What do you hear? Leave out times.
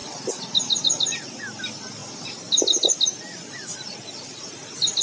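Red-wattled lapwing calling.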